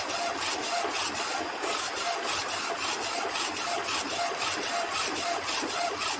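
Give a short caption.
Small UV flatbed printer running a print job.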